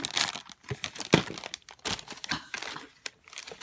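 Plastic packaging bags and tissue paper crinkling as toy pieces are handled and unwrapped, in irregular crackles with one sharp, louder crackle about one and a half seconds in.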